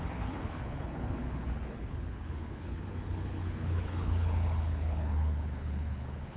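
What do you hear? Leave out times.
Road traffic.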